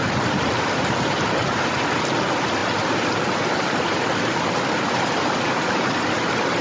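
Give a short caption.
Mountain stream water rushing and splashing over smooth stone, a steady rush.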